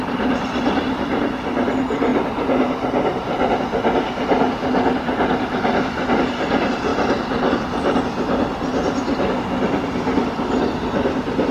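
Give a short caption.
Austerity 0-6-0 saddle tank steam locomotive 68067 hauling a train of coaches, its exhaust beats and running gear growing steadily louder as it approaches.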